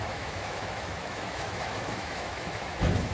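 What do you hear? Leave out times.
A steady rushing hiss at an even level.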